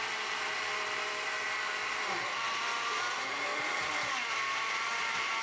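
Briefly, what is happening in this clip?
Countertop blender motor running steadily, puréeing avocado with water and sour cream into a thin, runny guacamole.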